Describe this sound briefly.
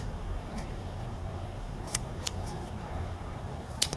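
Light clicks and taps of fingers handling a smartphone in its plastic wrap.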